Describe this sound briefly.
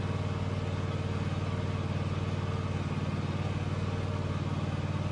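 John Deere X580 garden tractor's V-twin engine idling steadily.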